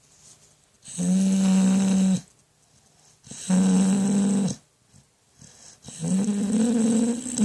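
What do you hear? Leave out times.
A sleeping dog snoring.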